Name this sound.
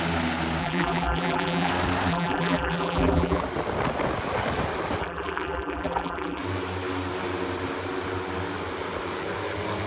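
multirotor propellers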